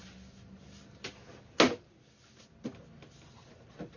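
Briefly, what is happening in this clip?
Hand ratchet on a 3/8-inch drive socket clicking as an engine mount bolt is worked.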